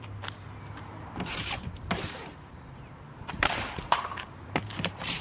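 Hockey stick blade clacking against rubber pucks on a concrete driveway, with the pucks scraping and skittering over the pavement: a string of sharp clacks and short scrapes, about one every half second to a second.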